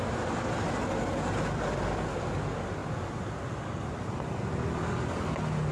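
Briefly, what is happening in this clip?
Road traffic running steadily.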